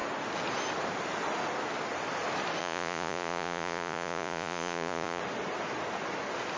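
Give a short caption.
Steady surf of ocean waves breaking and washing on the beach.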